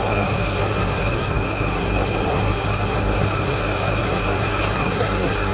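Ford County 1184 TW tractor's six-cylinder turbo diesel engine running steadily at low revs as the tractor creeps forward. A steady high whine sits over the low engine rumble.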